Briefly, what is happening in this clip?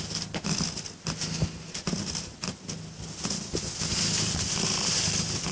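Mother cat and her nursing newborn kittens making faint, irregular clicks and rustles.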